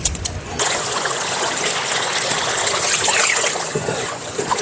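Water rushing and splashing, a steady hiss that starts about a second in, after a brief low rumble.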